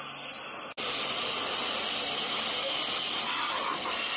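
Starq ST-25 pressure washer's jet blasting into a cardboard box: a steady, loud hiss of high-pressure water as it cuts through the cardboard. The sound drops out for an instant about a second in.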